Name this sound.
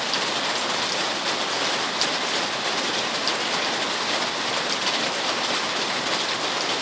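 rain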